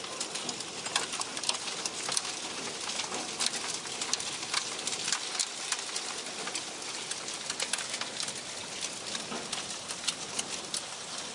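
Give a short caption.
Heavy rain mixed with hail pouring down, with many sharp ticks of stones striking.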